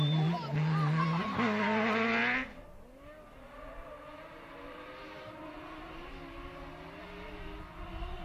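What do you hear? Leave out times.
Rally car engines on a gravel stage.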